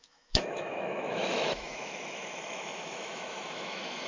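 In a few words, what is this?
rotary tool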